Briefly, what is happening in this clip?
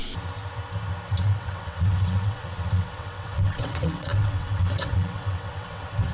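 Irregular, scattered clicks of a computer mouse and keyboard as someone works at a desk computer, over a low, uneven rumble.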